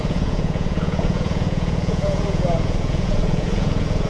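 Single-cylinder motorcycle engine running steadily at low speed, with a fast, even pulse.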